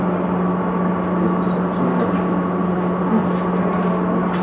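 Steady low hum of a stationary electric commuter train waiting to depart, heard from inside the car, with a faint steady whine over it. A brief rise in noise comes near the end.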